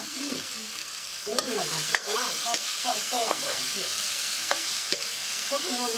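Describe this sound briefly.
Chopped vegetables sizzling in oil in an iron wok over a wood fire, stirred with a metal ladle that scrapes and clicks against the pan many times over a steady hiss.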